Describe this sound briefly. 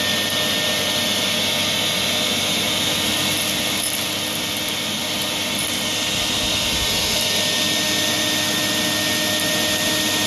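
Vacuum cleaner running steadily, its metal wand sucking up thick dust and loose dirt.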